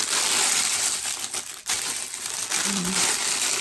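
Clear plastic bags crinkling and rustling as hands handle them, with a brief pause a little before two seconds in.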